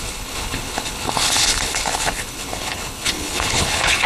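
Paper instruction booklet being handled: a soft rustle of pages and a scatter of light clicks and taps, the sharpest about four seconds in.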